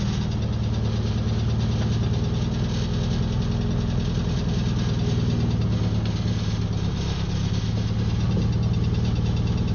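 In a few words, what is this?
truck engine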